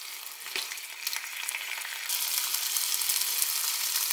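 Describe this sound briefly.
Marinated pork pieces sizzling in a frying pan, with a few clicks of metal tongs turning them.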